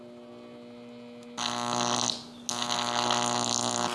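High-voltage electric arc buzzing in fine sand at the tip of a probe pushed into it, fusing the sand into a fulgurite. A faint steady hum at first; the loud buzz starts about one and a half seconds in, cuts out briefly, and comes back.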